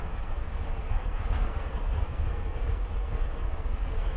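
Motorcycle riding at speed: a steady rush of wind buffeting the microphone over the hum of the engine and road.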